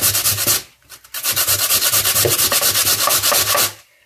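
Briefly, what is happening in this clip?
Raw potato being grated by hand on a stainless-steel box grater, quick even scraping strokes.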